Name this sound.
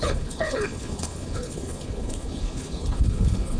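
dog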